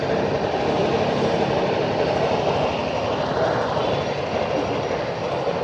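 Honda Vario 125 scooter's 125 cc single-cylinder eSP engine idling with a steady, even running noise.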